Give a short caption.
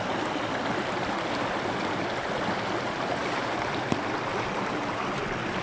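Shallow rocky creek babbling over stones.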